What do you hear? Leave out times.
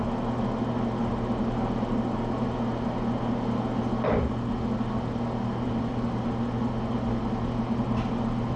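Steady low electrical hum of a room appliance.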